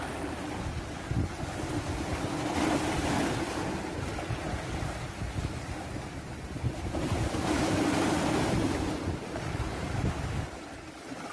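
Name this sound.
waves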